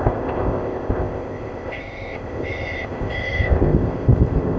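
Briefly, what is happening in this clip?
Wind buffeting the microphone during a paraglider flight.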